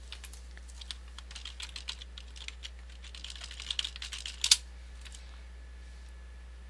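Typing on a computer keyboard: a quick run of key taps lasting about five seconds and ending in one louder keystroke, over a steady low hum.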